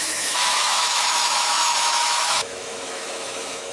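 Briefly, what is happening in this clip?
Belt grinder running with its abrasive belt grinding a steel knife blade, a steady hiss over the machine's hum.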